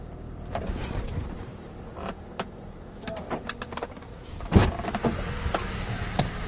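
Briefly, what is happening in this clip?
Car interior: a steady low engine hum under scattered clicks and knocks.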